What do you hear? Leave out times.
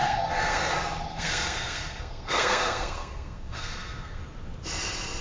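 A man breathing heavily through nose and mouth, a few long rushing breaths in and out.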